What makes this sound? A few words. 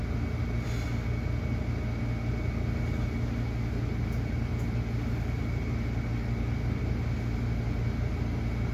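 room hum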